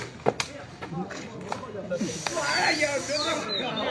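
Three sharp knocks of a sepak takraw ball being kicked, all within the first second, followed by players' voices calling out.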